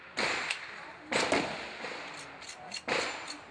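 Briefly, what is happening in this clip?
Gunfire on a shooting range.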